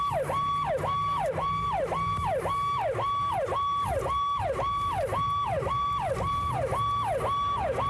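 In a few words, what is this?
siren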